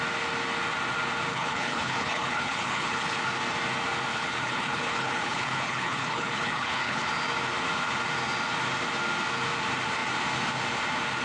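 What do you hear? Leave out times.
Steady roar of a paint spray booth's air extraction together with the hiss of a siphon-feed compressed-air spray gun spraying paint. The level stays even, with a steady hum running through it.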